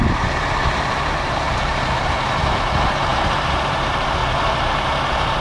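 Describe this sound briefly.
Heavy tow trucks' diesel engines running steadily, a continuous low rumble.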